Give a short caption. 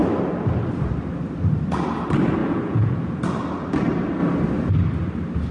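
Squash ball hit repeatedly in solo practice.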